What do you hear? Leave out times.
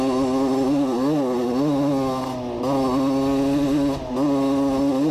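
Valenti RME 50cc two-stroke enduro motorcycle engine under way, its pitch rising and falling again and again as the throttle is opened and closed, with a few short drops in revs and loudness.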